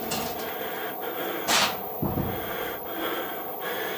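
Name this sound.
wood knocking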